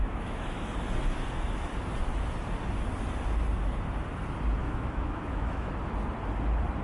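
Steady road traffic noise on a city street, with a low rumble that swells and fades.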